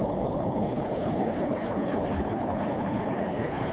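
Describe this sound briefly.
Kingtech K80 G2 model jet turbine, burning diesel, running at high power as the RC MB-339 accelerates away down the runway. A steady loud roar with a high whine.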